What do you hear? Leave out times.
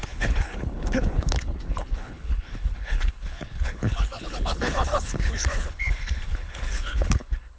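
Running footsteps on artificial turf heard through a body-worn action camera, as a string of quick thuds over a steady rumble of wind and jostling on the microphone.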